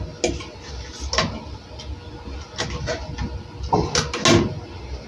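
Utility knife blade cutting paperboard against a glass sheet: irregular sharp clicks and scrapes, the loudest about three-quarters of the way through.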